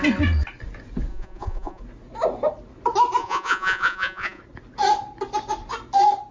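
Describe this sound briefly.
A baby laughing hard, in several bouts of rapid belly laughs with short pauses between them.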